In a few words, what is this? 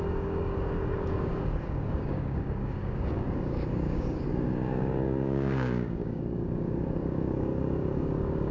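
motorcycle engine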